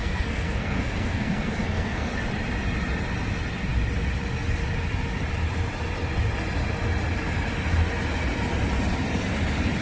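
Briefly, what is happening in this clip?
Tank wagons of a freight train rolling past, a steady rumble of steel wheels on rails with some clatter.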